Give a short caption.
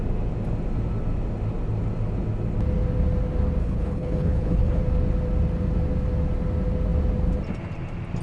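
John Deere combine harvester running while cutting wheat, heard from inside the cab: a steady engine and machinery drone.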